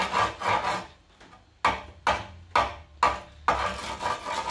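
Claw hammer scraping along and knocking a badly rusted old exhaust pipe, showing how corroded it is. A rough scraping first, then about five sharp knocks roughly half a second apart, then more scraping.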